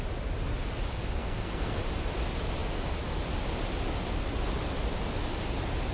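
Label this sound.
dam outflow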